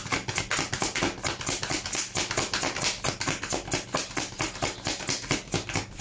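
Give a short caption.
A deck of tarot cards being hand-shuffled.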